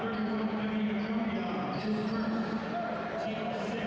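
Basketball being dribbled on a hardwood gym floor during play, with voices of players and spectators around it.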